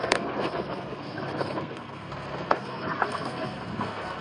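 Off-road truck tires rolling slowly over creek-bank gravel and rocks: an irregular crackling and popping over a low rumble, with a sharper pop about a third of a second in and another near the three-quarter mark.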